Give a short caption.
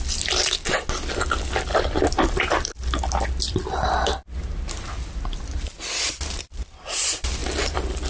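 Close-miked mukbang eating: crunching and chewing of crispy-skinned spicy roast chicken, in irregular crackly bites with short pauses, along with chewing of spoonfuls of jjapaghetti black-bean noodles.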